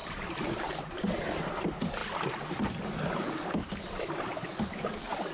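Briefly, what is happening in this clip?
Paddle strokes and water splashing around an open canoe moving through shallow riffles, with irregular knocks and scrapes of the hull and paddle on a low, rocky river bottom.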